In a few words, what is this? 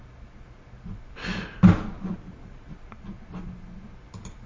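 mouse click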